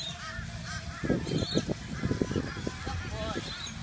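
A person laughing in a run of short, quick bursts that start about a second in and go on for a couple of seconds, amused at the pony's sneezing.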